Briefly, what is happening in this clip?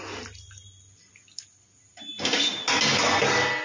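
Water sloshing and splashing in a plastic tub as hands squeeze and rub soaked dried fish pieces to wash them, in several bursts.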